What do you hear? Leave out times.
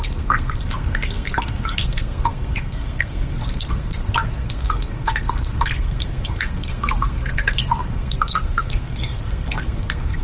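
Water dripping into the basin of a Shinto shrine's temizuya (purification water font).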